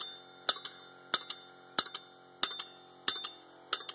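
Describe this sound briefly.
Graham White steel diesel-locomotive bell rung by compressed air.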